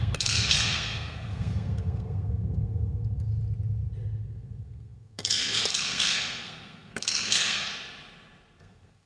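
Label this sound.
rifle shot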